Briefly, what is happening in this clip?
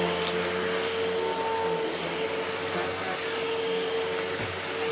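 Hoover upright vacuum cleaner running steadily as it is pushed over a rug.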